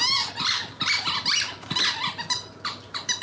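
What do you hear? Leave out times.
A Scottish Terrier puppy at play among its toys.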